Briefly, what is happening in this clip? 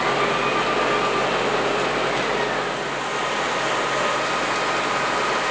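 Fire apparatus engines running at the fire scene: a steady mechanical drone.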